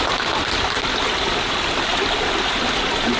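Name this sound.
clapping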